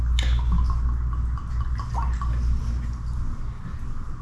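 Liquor poured from a bottle, a click about half a second in and then a run of small glugging drips for a couple of seconds.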